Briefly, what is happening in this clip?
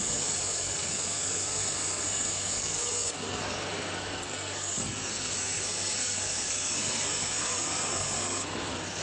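A 5-ton hydraulic decoiler running under test: a steady machine hum and hiss.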